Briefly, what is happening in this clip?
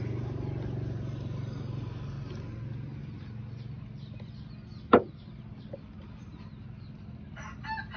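Chickens in the background: a rooster crowing and hens clucking over a steady low engine hum.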